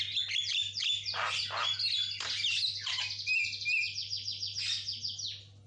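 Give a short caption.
Javan myna (jalak kebo) singing in a fast, chattering stream of chirps, whistles and squawks.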